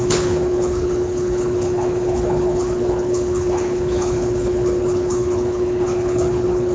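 Steady hum on one even tone with faint scattered ticks and clicks from a running buoyancy-driven "gravity power" demonstration machine: clear acrylic float spheres on chains moving through a water column.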